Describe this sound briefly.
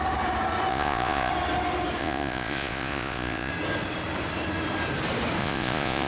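Canadian Pacific double-stack container freight train passing close at speed, its wheels rumbling and clacking steadily over the rails with a thin metallic whine.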